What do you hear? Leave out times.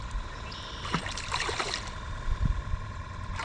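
A hooked fish splashing and thrashing at the water's surface as it is reeled in close.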